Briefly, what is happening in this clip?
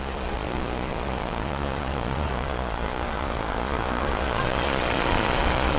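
Road traffic noise picked up by an action camera mounted on the outside of a car: a steady engine and tyre hum with passing vehicles.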